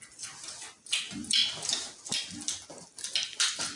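People chewing Pringles potato crisps: a run of short, uneven crunches.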